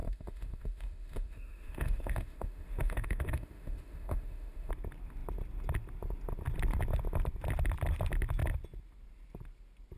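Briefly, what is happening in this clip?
Mountain bike riding down a dirt trail: tyres running over gravel and a low rumble, with the bike rattling and knocking sharply over bumps.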